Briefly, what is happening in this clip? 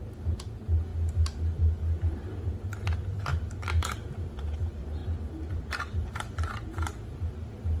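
Light plastic clicks and taps from a built LEGO 4x4 off-roader being handled and turned over in the hands.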